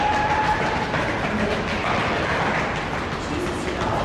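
Busy weight-room din: many quick footfalls of athletes' shoes on a rubber gym floor during a stepping drill, mixed with several people talking at once.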